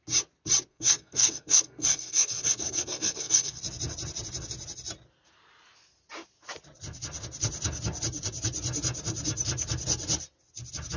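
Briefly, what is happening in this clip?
Rasp or file scraping a wooden knife handle clamped in a vise, shaping it to size.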